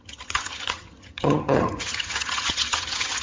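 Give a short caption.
Thin plastic packaging bags crinkling and rustling as they are handled and pulled open.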